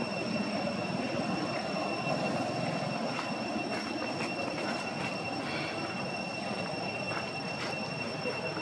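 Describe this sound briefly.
Steady outdoor ambience: a constant high-pitched whine over a low murmur that carries faint voices.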